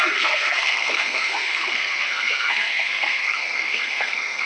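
Steady high-pitched hiss of outdoor night ambience, with faint scattered sounds underneath and no clear single event.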